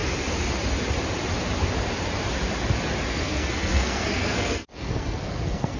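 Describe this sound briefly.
Steady rushing of a nearby waterfall.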